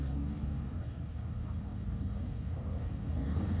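Audi R8's engine running at low speed as the car rolls past, a steady deep rumble that swells slightly near the end.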